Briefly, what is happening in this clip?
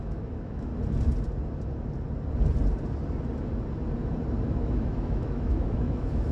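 Steady road noise of a car driving at highway speed, heard from inside the cabin: a low, even rumble of tyres and engine.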